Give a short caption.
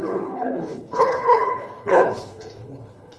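Dogs in shelter kennels howling and barking.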